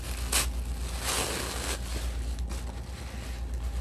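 Tissue paper rustling and crinkling as a wrapped package is pulled open by hand, with a brief sharper crackle just under half a second in.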